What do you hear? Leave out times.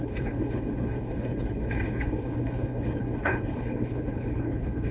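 Kitchen knife working a raw sweet potato: a few faint scrapes and clicks as the last of the peel comes off.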